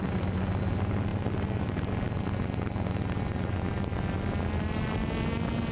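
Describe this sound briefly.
DJI Phantom 2 quadcopter's electric motors and propellers droning steadily, picked up by the GoPro mounted on the drone, with wind noise on the microphone.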